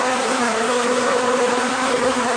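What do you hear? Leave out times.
A swarm of honeybees in flight: thousands of bees buzzing together in a steady hum.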